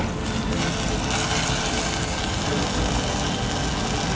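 Orange peel and sugar sizzling in a hot pan, a steady hiss, with a single tap of a utensil on the pan near the start.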